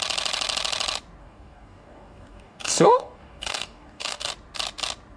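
Canon EOS M6 Mark II mechanical shutter firing a rapid continuous burst for about a second and a half, then a handful of single releases. It is loud and clattering, 'like a bucket of nails being shaken'. A short rising vocal sound comes about two and a half seconds in.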